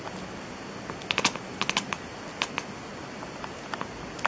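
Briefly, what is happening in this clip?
Scattered sharp clicks and taps at irregular intervals, some in quick clusters of three or four, over faint room hiss. No meow is heard, though the cat opens its mouth as if meowing.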